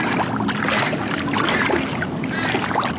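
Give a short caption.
Water splashing and sloshing in shallow sea water as a child wades and dunks a plastic toy dump truck under.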